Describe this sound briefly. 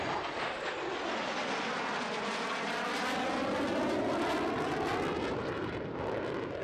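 F-16 fighter jets making a fast pass.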